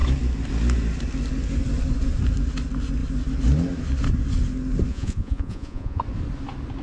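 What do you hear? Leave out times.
Motor vehicle engine running on the road.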